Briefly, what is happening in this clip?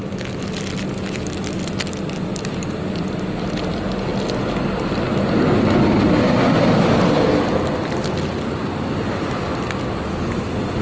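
Road traffic going by.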